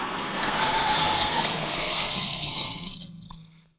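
Engines and tyre noise of a small convoy of jeeps and a car driving along a road, fading away over the last second.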